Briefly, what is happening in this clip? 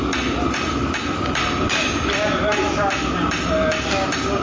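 Hand hammer striking hot iron on a steel anvil.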